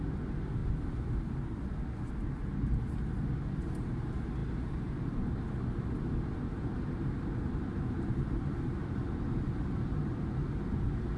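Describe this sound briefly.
Steady low rumble of a car's tyres and engine heard from inside the cabin while driving along a highway.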